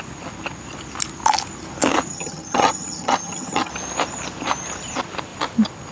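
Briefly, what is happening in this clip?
A person biting and chewing crunchy raw vegetables close to the microphone: a run of sharp crunches.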